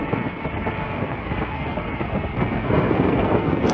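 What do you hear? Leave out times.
Steady rolling rumble of a bicycle riding along a cracked asphalt path, picked up by a handlebar-mounted camera.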